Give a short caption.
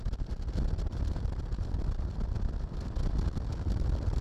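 An MGB's four-cylinder engine running hard at racing speed, heard from the open cockpit with wind rush over the microphone.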